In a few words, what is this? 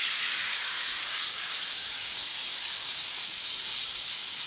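sea waves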